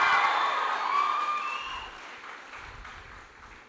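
A large audience applauding with some cheering. It is loud at first, then dies away over the few seconds.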